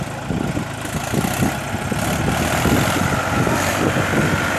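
Tractor diesel engine working hard under load as it drags a stone-laden trolley through mud, growing louder over the first second or two and then holding steady.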